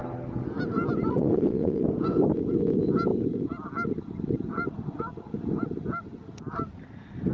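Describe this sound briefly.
A flock of geese honking.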